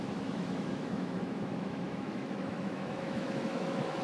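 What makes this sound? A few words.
ship engine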